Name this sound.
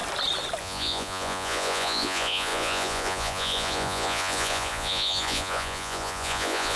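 water lapping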